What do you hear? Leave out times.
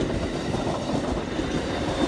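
Locomotive air horn sounding a quick series of short blasts.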